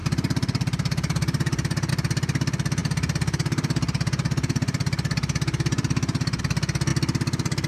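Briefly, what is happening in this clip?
Engine of a motorized outrigger boat (bangka) running steadily at cruising speed with a fast, even chugging beat, over a hiss of wind and water.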